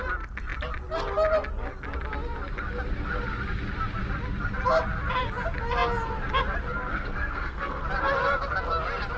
Dumfries, UK - barnacle geese flyover ...
barnacle geese flyover ... xlr sass to zoom h5 ... bird calls ... mallard ... canada ... wigeon ... whooper swan ... shoveler ... wigeon ... carrion crow ... blackbird ... time edited extended unattended recording ...